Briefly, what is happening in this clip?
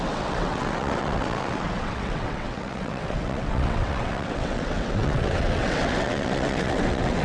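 Ocean surf washing onto a sandy, rocky beach.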